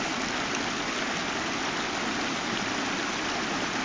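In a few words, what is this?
stream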